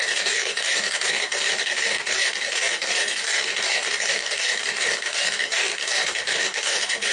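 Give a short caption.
Thirty-two mechanical pendulum metronomes ticking together on a shared movable board.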